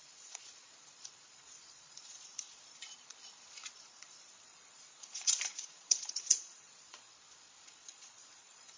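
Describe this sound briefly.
Scattered small plastic clicks and rattles of motorcycle wiring-harness connectors and wires being handled, some in quick bunches, over a steady faint high whine.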